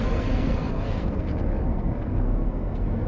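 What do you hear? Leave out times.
Road traffic: a steady low rumble, with two vehicles passing.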